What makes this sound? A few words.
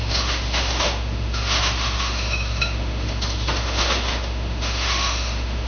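dry spaghetti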